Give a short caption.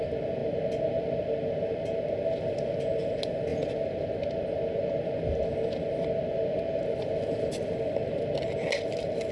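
A cardboard tablet box and a foil blister strip handled in gloved hands.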